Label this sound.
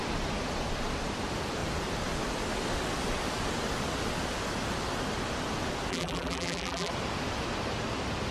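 wind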